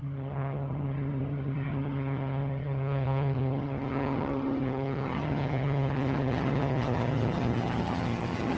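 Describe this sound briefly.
A Diamond DA42 Twin Star's two propeller engines at climb power as it flies overhead just after takeoff.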